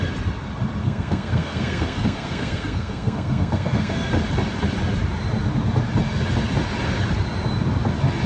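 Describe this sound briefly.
Passenger coaches of an ÖBB EuroCity train rolling past at speed.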